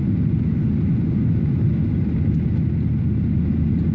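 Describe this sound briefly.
Steady, loud low-pitched cabin noise inside a Boeing 737-800 in flight, from its CFM56-7B turbofan engines and the airflow past the fuselage, heard from a window seat over the wing. A few faint steady whining tones sit above it.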